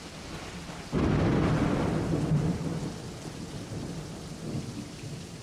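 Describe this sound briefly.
Steady rain with rolling thunder.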